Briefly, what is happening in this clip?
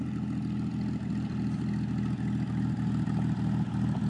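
Cessna single-engine plane's piston engine and propeller running steadily at taxi power, growing gradually louder as it approaches.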